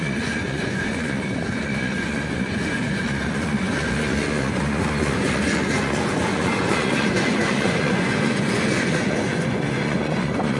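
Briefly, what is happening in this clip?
Freight wagons rolling past at speed.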